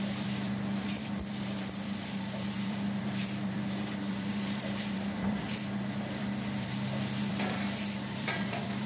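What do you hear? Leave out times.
Eight-head ampoule filling machine running: a steady low mechanical hum with repeated sharp clicks from its mechanism.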